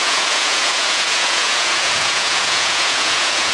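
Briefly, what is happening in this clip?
A loud, steady hiss with no low rumble.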